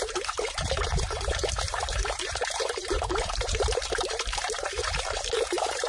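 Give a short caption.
Water steadily pouring and splashing into a round stone water basin (sugwak, a stone 'heobeok'). A low rumble comes and goes underneath.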